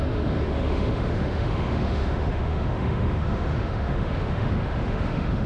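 A vehicle running on the road, its engine and road noise mixed with heavy wind buffeting the microphone.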